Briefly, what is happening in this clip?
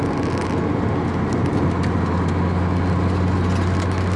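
Nissan S15 Silvia's four-cylinder engine running steadily at cruise, a low drone with road and tyre noise, heard from inside the cabin.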